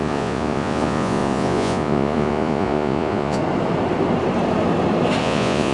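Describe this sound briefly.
Automatic car wash running, heard from inside the car.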